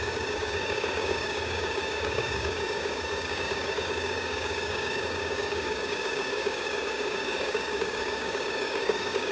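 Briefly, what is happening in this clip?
Small electric motor and gearbox of a toy 1:12-scale RC Porsche Cayenne whining steadily at full throttle as its wheels spin in place in a burnout.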